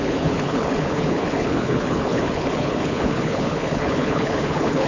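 Fast stream of rainwater pouring over rocks in a small cascade, a steady rush of water.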